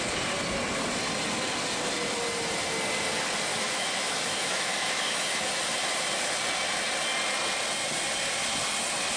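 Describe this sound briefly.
Jet airliners on final approach, a twin-engine Boeing 777 passing low overhead.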